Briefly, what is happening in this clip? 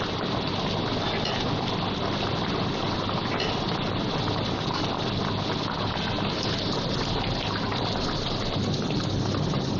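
Aloo kachori deep-frying in hot oil: a steady sizzling and bubbling crackle.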